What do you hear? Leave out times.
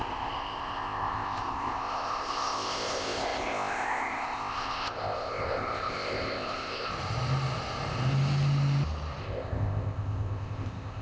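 Cars and SUVs driving through deep floodwater on a road, their tyres throwing up spray in a loud rushing splash that swells as each one passes, with engines humming underneath.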